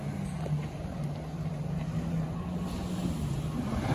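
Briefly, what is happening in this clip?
A motorboat engine running steadily out on the water: a low hum that drifts slightly up and down in pitch, over the wash of small waves.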